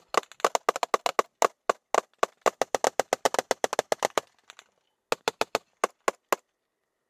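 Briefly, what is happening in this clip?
Close rapid rifle fire: long strings of quick shots with short pauses between them.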